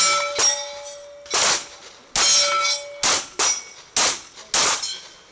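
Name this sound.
gunshots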